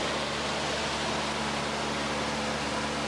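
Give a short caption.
Cessna 152's four-cylinder Lycoming engine and propeller running steadily in flight, heard from inside the cabin as a low drone under an even hiss.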